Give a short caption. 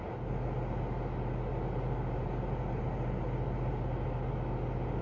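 Steady low rumbling noise inside a car cabin.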